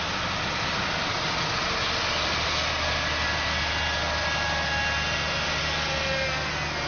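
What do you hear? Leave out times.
Tracked John Deere tractor pulling a Horsch seed drill past.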